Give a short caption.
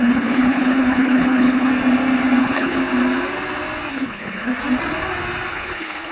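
FPV quadcopter's electric motors and propellers whining, the pitch rising and falling with the throttle.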